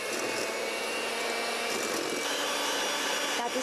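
Electric hand mixer running, its beaters whisking egg yolks and sugar in a stainless steel bowl. It gives a steady motor whine whose pitch shifts about two seconds in.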